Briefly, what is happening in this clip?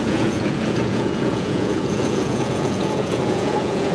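Kolkata tram rolling along the curved track of a turning circle, its steel wheels rumbling and clattering on the rails.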